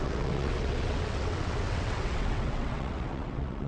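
Sea-Doo Fish Pro Trophy jet ski running at speed over open water. The engine is a steady low drone under rushing water and wind noise on the microphone, easing slightly in the last second.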